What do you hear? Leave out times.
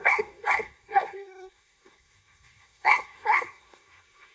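Dog barking.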